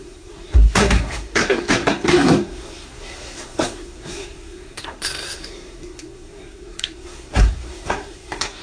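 Handling noises. A cluster of knocks and clatter starts about half a second in and lasts about two seconds, a few faint clicks follow, and a single dull thump comes near the end.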